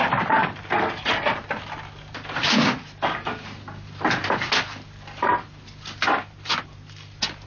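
Rummaging: an irregular run of knocks, clatters and rustles as objects and wooden furniture are handled, with a heavier thump about two and a half seconds in.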